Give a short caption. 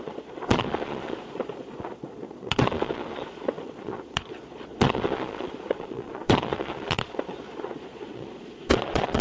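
A 39-shot consumer firework cake firing.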